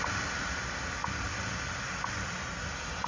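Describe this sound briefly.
WWV time signal on 15 MHz shortwave, played through a Yewrich YU-RU8 portable receiver.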